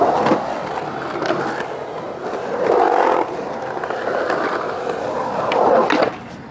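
Skateboard wheels rolling and carving on a concrete bowl, with sharp clacks of the board against the concrete. The rolling swells louder about three seconds in, and a cluster of clacks near the end is followed by the rolling dying away.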